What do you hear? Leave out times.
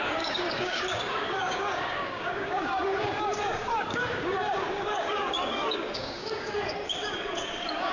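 Live gym sound at a basketball game: a hubbub of many crowd and player voices, with a basketball bouncing on the hardwood court now and then.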